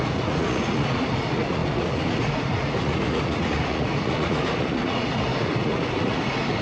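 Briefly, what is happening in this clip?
Container flatcars of a JR Freight container train rolling past close by: a steady rumble of steel wheels with a clickety-clack over the rail joints.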